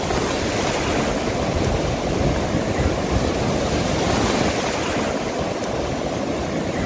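Steady rushing of wind on the microphone mixed with the wash of sea water.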